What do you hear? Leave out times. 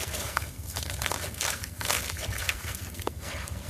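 Soaked lumps of sand-cement mix being squeezed and crumbled by hand in a basin of water: many small gritty crackles, with sloshing and trickling as grains and water fall back into the basin.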